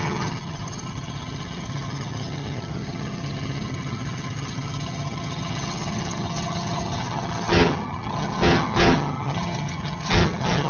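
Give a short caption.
Monster truck engine idling steadily.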